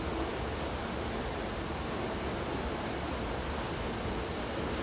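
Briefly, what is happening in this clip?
Steady, even rumble and hiss of a busy railway terminus platform, with electric-train noise blended in and no distinct events.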